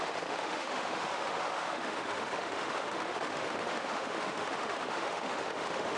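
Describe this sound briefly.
Steady, loud rushing noise of a boat under way: wind buffeting the microphone over the sound of the motor and water.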